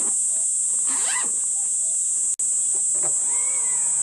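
A steady, high-pitched outdoor insect chorus, with a brief dropout about halfway. Near the end a single drawn-out animal call rises and then falls in pitch.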